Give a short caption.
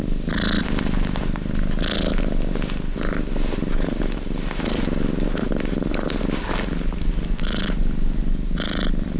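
A domestic cat purring steadily and close up.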